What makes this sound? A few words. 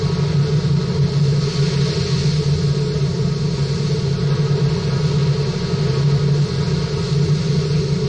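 machine hum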